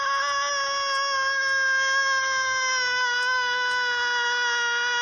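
A man's long, loud yell held on a single pitch without a break, sinking slightly in pitch as it goes.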